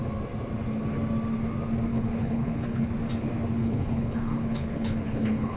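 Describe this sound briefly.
Siemens Avenio tram's electric drive whining up in pitch as it pulls away, running at speed with the wheels rumbling on the rails.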